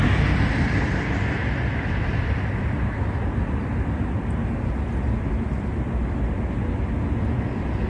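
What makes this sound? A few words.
freight train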